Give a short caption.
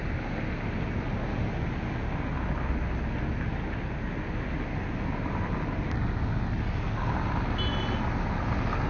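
Steady road traffic noise from cars driving along the street.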